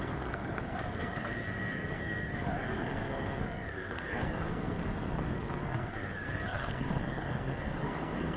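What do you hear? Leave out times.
E-Flite Timber's brushless electric motor and propeller running with the plane on the ground, its pitch rising and falling with the throttle, over a steady rush of propeller wind across the belly-mounted camera's microphone.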